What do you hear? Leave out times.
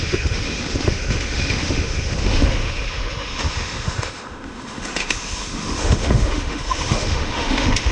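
Santa Cruz Hightower mountain bike riding fast down a dirt trail: steady rushing wind and tyre noise with frequent knocks and rattles as the bike goes over rough ground.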